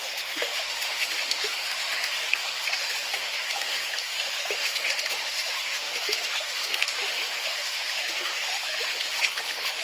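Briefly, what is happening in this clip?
Shallow stream trickling and babbling over rocks, a steady running-water sound.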